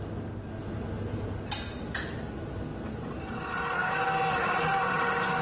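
KitchenAid stand mixer's motor starting about three seconds in and running steadily with a whine as the wire whisk beats the mixture in the steel bowl. Before it, a low hum and a couple of light clinks around one and a half seconds in.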